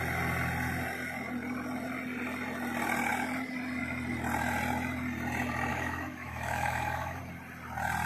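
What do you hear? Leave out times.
Swaraj 744 FE tractor's diesel engine running under load as it drives a rotavator through wet paddy-field soil.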